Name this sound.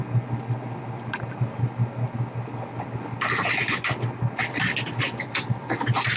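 keyboard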